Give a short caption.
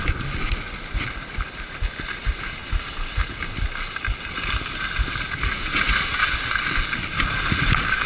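Skis scraping and hissing over packed snow through a series of turns.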